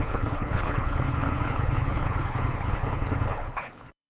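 Indian FTR 1200's V-twin engine running steadily, with no revving, fading out near the end.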